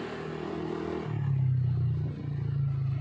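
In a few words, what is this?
scooter engine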